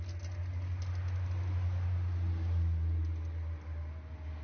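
A steady low rumble runs throughout, with light crinkling clicks of a paper seed packet being torn open and handled in the first second or so.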